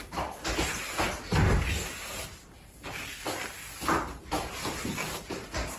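Soft, irregular brushing and rustling of a plastic comb and hands working through long hair, with a dull thump about a second in.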